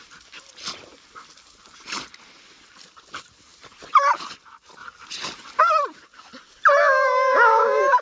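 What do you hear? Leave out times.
A pack of Ariégeois scent hounds baying.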